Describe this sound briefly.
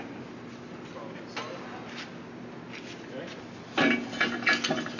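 Hammer striking a steel punch to drive a pin out of a planter's two-point hitch.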